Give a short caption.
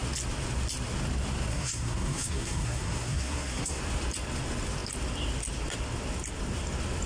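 Eating at close range: a utensil clicking lightly and irregularly against a plastic food container, with chewing, over a steady low background rumble.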